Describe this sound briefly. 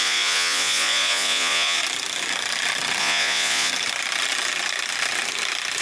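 Cordless power drill running steadily as it drives into the wooden frame of a nest platform.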